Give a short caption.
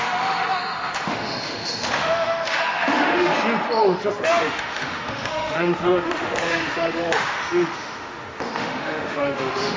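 Ball hockey being played on a gym's hardwood floor: sharp, irregular knocks of sticks and ball against the floor and boards, echoing in the large hall. Voices talk and call throughout.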